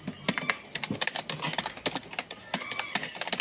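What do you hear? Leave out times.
Typing on a computer keyboard, a fast, uneven run of key clicks.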